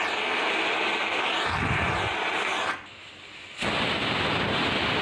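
Aluminium pressure cooker's weighted whistle venting steam on a gas stove: two long, loud hissing blasts, the second starting a little under four seconds in. The cooker has reached full pressure as the rice and moong dal cook.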